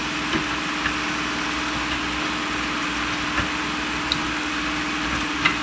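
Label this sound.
brake caliper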